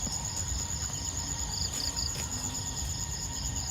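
Evening insect chorus: a steady, high-pitched pulsing trill, with a low rumble underneath.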